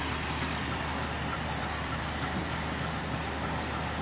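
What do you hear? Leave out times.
Twin WDM3A diesel locomotives with ALCo engines give a steady low drone.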